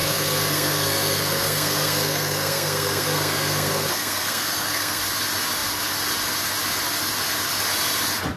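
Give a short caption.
Water rushing through a Hoover Dynamic Next washing machine during its cycle.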